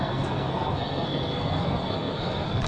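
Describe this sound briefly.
Steady rush of road and wind noise with a low engine drone from a police cruiser driving at over 100 mph, heard from inside the car.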